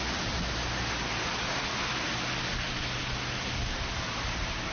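Demolition excavator's diesel engine running with a steady low drone, under an even hiss.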